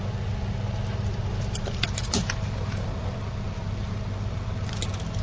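Handling noise from a steel watch phone held and moved by hand: a few small clicks and knocks, the loudest a sharp click about two seconds in and a few lighter ones near the end, over a steady low electrical hum and hiss.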